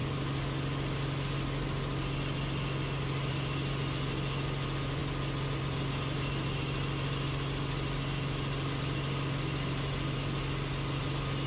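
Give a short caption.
Helicopter running steadily in flight: a loud, unchanging low hum with fainter higher tones over it.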